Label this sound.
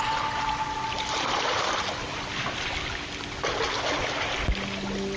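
wind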